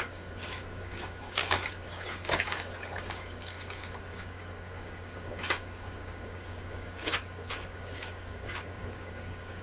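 Crunchy cheese curls (Cheetos Crunchy) being bitten and chewed close to the microphone, with some crinkling of the foil snack bag. The crackles come in a few short clusters, the loudest about one and a half and two and a half seconds in, over a steady low electrical hum.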